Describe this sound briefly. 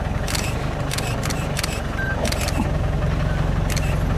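Game-drive vehicle's engine idling steadily.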